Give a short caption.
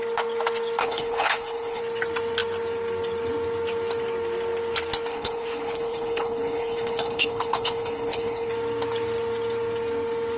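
Metal clamps being set and tightened over a glued guitar-neck scarf joint.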